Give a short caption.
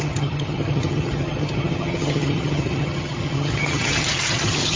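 A steady low rumble throughout.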